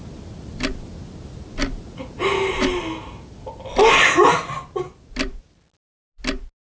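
An analogue alarm clock ticking faintly, about one tick a second. A louder breathy rush of noise comes about two to four seconds in, and the background hush cuts out about five seconds in, leaving only the ticks.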